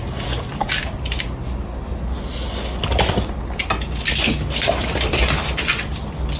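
Dogs' claws clicking and scrabbling on a hard wood-look floor as two bully-breed dogs play-wrestle. The clicks are sparse at first, then come in a rapid, irregular run from about two and a half seconds in.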